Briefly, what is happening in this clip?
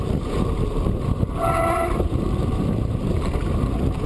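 Heavy wind buffeting and rumble on a GoPro's microphone while riding a mountain bike over grass and a stony track.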